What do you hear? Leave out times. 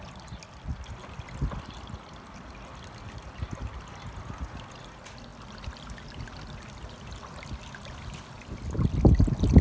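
Small waterfall spilling into a wine-barrel pond, a steady trickle of water.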